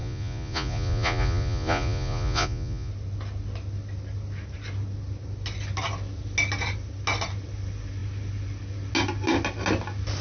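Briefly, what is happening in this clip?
Spatula scraping and stirring in a frying pan as minced meat is mixed into sizzling fried onions.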